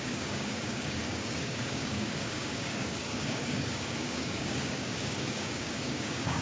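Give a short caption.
Kimchi sizzling as it heats in a frying pan, a steady hiss.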